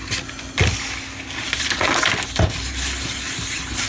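Clothes iron knocking and sliding over a paper sheet laid on a canvas panel, with paper rustling; three short knocks, the loudest a little after halfway.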